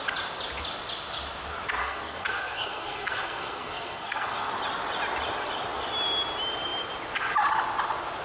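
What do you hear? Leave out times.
Eastern wild turkeys calling faintly in short runs of rapid notes, several times over.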